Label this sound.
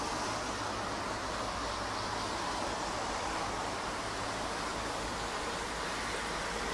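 road traffic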